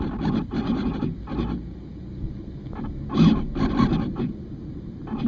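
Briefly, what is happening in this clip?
Irregular bursts of scratching and rubbing close to a camera's microphone.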